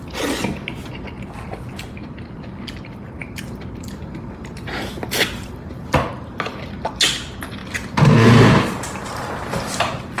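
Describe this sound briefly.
A person eating soup: scattered small clicks of a spoon and bowl, wet slurps of broth and chewing.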